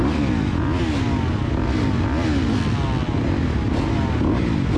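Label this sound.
motorcycle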